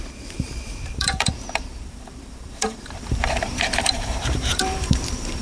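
A few faint, sharp clicks and ticks as a compound bow is handled and an arrow nocked, the sharpest about halfway through.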